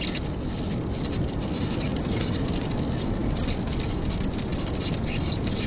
Vyzuoneles, Lithuania, broken tiny ice
Floded meadow. Stormy day. Tiny ice is broken by moving branches of trees...
Utenos apskritis, Lietuva